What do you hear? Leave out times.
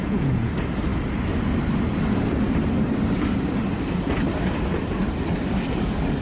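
Passenger coaches of a steam-hauled train rolling past close by: a steady low rumble with the wheels clacking over the rail joints.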